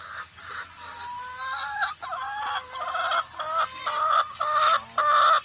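A flock of brown hens clucking and calling, many short pitched calls overlapping. The calls grow louder and come faster from about a second in, loudest near the end.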